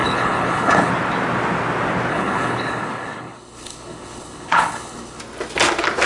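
Steady outdoor background hum, then a quiet room where food cans and containers are handled on a wooden table: one sharp clack, then a few lighter knocks about a second later.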